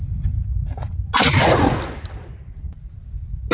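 Two 12-gauge shotgun shots from a Citadel Boss Hog semi-automatic firing high-brass loads, about two and a half seconds apart, each followed by a long echo.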